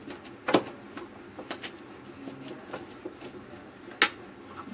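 A metal spoon stirring chopped vegetable and paneer stuffing in a plastic bowl: soft, scattered clicks and scrapes, with two sharper knocks, one under a second in and one about four seconds in.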